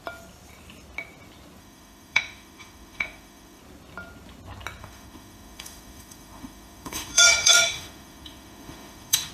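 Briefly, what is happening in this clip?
Wooden spoons tapping and scraping against a bowl: about a dozen separate clinks, each with a short ring from the bowl.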